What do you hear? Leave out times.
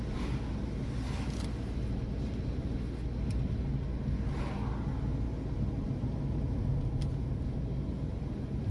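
Steady engine and road rumble inside a moving car's cabin, with oncoming vehicles whooshing past now and then.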